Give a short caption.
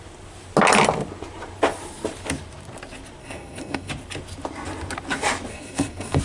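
Sparse small clicks and taps from a screwdriver and loose trim parts as small screws and a trim piece are taken off a Mercedes-Benz W116 door panel.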